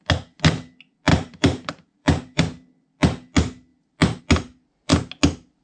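Hammer striking a pin punch to drive the roll pin out of a distributor shaft's upper stop collar. About fifteen sharp metal-on-metal blows, mostly in pairs, roughly one pair a second, each with a short ring.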